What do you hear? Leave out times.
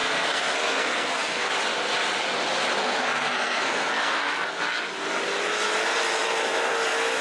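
A field of dirt modified race cars running hard around a dirt oval, the engine noise swelling and easing as the cars come past and move away.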